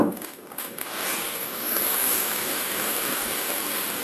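A short knock of a ceramic mug at the start, then dry buckwheat groats pouring steadily into the mug as a hiss for about three seconds.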